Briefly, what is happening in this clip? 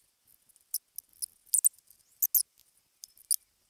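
Light, scattered clicks and ticks, about a dozen, as a small metal carburetor is handled and turned in the hands.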